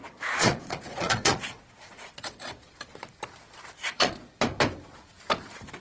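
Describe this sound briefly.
Metal molding flask, steel tongs and a fresh aluminum spanner-wrench casting knocking and clattering as the casting is broken out of its sand mold. About a dozen irregular, separate knocks.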